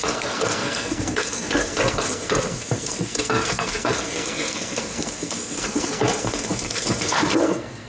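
Wire whisk beating butter and sugar in a stainless-steel bowl, a quick run of scraping strokes against the metal as the two are creamed together. It stops near the end.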